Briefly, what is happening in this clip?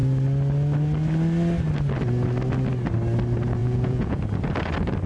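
Peugeot 106 autocross car's engine, heard from inside the stripped cabin, revving up and easing off repeatedly, its pitch climbing and dropping several times. The throttle is being feathered to keep the wheels from spinning uselessly in deep mud on a flooded track. Wind rushing in through the front mesh buffets the microphone.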